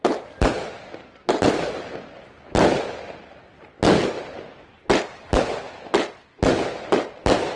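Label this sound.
fireworks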